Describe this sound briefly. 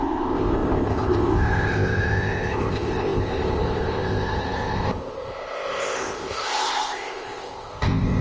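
Geared electric dirt bike accelerating hard from a standstill: the motor's whine climbs steadily in pitch over heavy wind rush on the bike-mounted camera.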